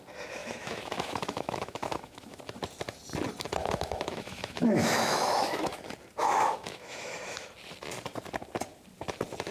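A lifter's forceful breaths and effort grunts while straining through a heavy set of skull crushers (French press). The set is pushed to failure. Several separate breaths, with a grunt that drops in pitch about five seconds in.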